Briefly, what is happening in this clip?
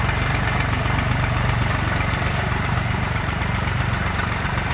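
Massey Ferguson 135 tractor engine running steadily while it tows a drag harrow across grass.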